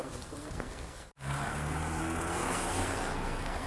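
A car's engine running close by, a steady low hum with road noise, starting abruptly about a third of the way in.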